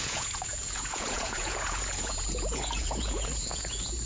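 A person wading into a shallow, muddy creek: water sloshing and splashing in irregular small bursts around the legs.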